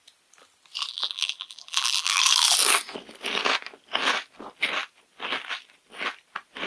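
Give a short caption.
Crunchy potato chips being eaten close up.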